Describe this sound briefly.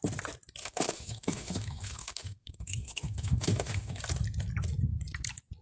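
Water sloshing and dripping around a small outrigger fishing boat while a wet handline is hauled in hand over hand, with irregular small splashes and drips.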